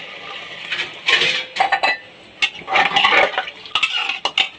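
Water poured into an aluminium pressure cooker of spiced chickpeas, then a metal spatula stirring the pot, with repeated clanks and scrapes against its sides.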